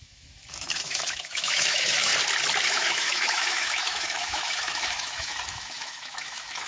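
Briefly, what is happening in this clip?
Cloudy apple-vinegar liquid poured from a plastic bowl through a plastic mesh strainer into a plastic tub, splashing and trickling.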